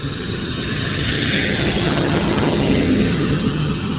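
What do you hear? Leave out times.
Airplane flying over.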